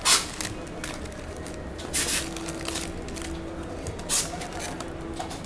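Trading card packs' plastic wrappers being torn open and crinkled: a run of short rustling tears, four of them louder than the rest.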